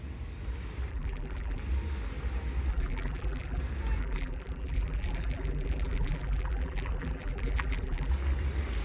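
Wind buffeting the phone's microphone: a steady, gusty low rumble.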